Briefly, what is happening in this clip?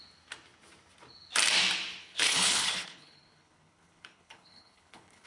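Cordless impact driver running in short rattling bursts as it spins out the axle flange bolts on a Silverado 2500HD full-floating rear hub.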